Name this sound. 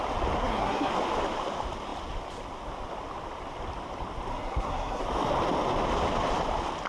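ocean waves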